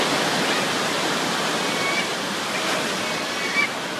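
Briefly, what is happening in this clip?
Surf breaking and washing up a sandy, rocky beach: a steady rush that swells and eases.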